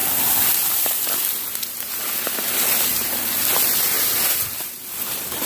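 Dry leaves and branches of dense brush rustling, with twigs crackling, as a hiker pushes through on foot; scattered footsteps and short snaps throughout.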